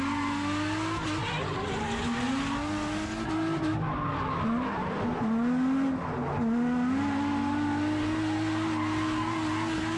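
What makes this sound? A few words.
drift car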